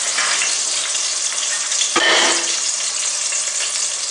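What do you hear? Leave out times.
Sliced carrots and garlic frying in olive oil in a saucepan, sizzling steadily.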